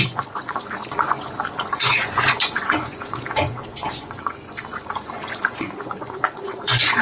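Thick curry of chickpeas, paneer and potato simmering in a pot, its bubbles plopping and popping irregularly. A louder noisy stretch comes about two seconds in and again near the end.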